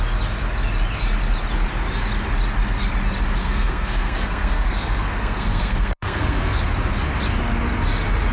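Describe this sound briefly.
Many small birds chirping over a steady low rumble.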